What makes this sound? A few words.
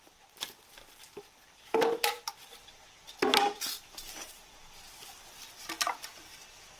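woodworking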